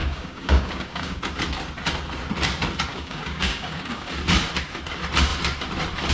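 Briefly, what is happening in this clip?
Closet auger being cranked in a clogged toilet: irregular clicking, knocking and low thumps from the cable and its metal tube as it works against a hard blockage in the trap.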